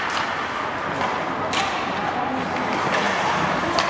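Ice hockey play: a steady wash of rink noise with three sharp clacks of sticks and puck, the loudest about one and a half seconds in.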